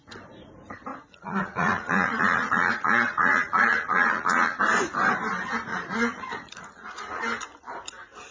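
Domestic ducks quacking in a fast, regular run, about three quacks a second, starting about one and a half seconds in and tailing off near the end.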